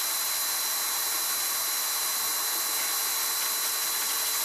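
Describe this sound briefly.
High-velocity pet dryer running steadily, a rush of blown air with a steady high-pitched whine from its blower motor.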